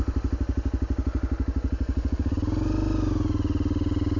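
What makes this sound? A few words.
motorcycle engine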